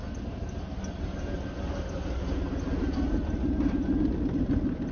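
Off-road trial vehicle engine idling, with a rough pulsing note that swells about halfway in. Near the end the sound cuts abruptly to a much louder, steady low drone.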